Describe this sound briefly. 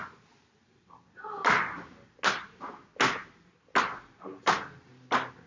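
An ink-covered ball struck again and again against paper on a wall, making short thuds, about nine in all.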